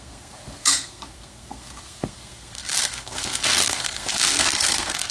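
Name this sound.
plastic bag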